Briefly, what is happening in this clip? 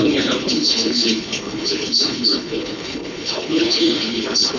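A man talking, his voice played back from a recorded video call over room speakers and picked up from across the room, so it sounds thin and indistinct.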